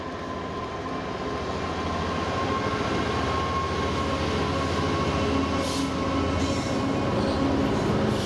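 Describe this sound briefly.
Class 66 diesel-electric freight locomotive.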